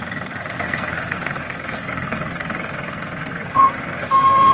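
Simulated diesel truck engine sound of a radio-controlled MAN dump truck running steadily, then a reversing beeper near the end: one short beep, then a longer one.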